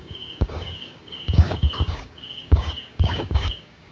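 Steady insect chirping, short high chirps about three a second, under several soft low knocks and scrapes of handling, with one sharp tap a little past three and a half seconds in.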